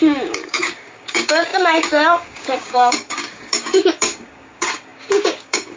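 Metal spoons and a fork clinking and scraping against a plate while food is scooped up and eaten, a scatter of sharp clicks.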